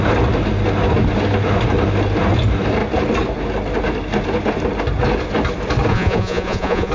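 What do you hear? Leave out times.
AEG 8000 Series Lavamat washing machine tumbling a wet wash load. Its drum motor starts with a steady hum at the outset, and wet laundry and water slosh and thud in the drum.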